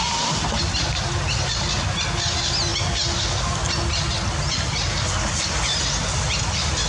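Birds chirping outdoors: many short, high calls, some sliding in pitch, several a second, over a low steady background of outdoor noise. The sound drops out abruptly near the end.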